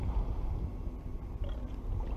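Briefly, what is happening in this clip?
Wind buffeting the microphone on open water: a steady, gusting low rumble.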